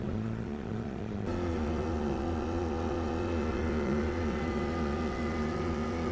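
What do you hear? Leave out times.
A boat's motor running at a steady speed, its hum holding one pitch within each clip and shifting at the edits.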